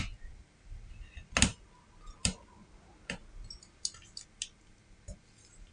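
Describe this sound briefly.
Sharp, irregular clicks, about five loud ones with fainter ticks between, from a spudger being worked along the edge of a Samsung Galaxy A32 5G phone while its parts are pressed together.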